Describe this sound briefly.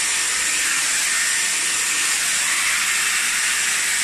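Dyson Airwrap with its soft smoothing brush attachment running on full heat and full speed: a steady rush of blown air with a faint high whine, brushed through hair, with a few soft knocks from handling.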